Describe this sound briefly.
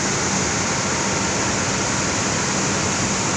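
Rice milling unit machinery running steadily, with milled rice streaming down a steel discharge chute: a loud, even hiss over a low hum.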